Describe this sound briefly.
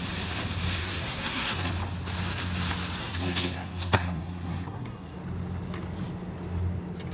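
A wire crab trap being handled and baited: scattered clicks and rattles of the wire.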